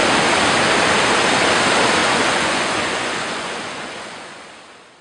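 Waterfall water rushing and splashing onto rocks, a steady dense rush that fades out from about two seconds in.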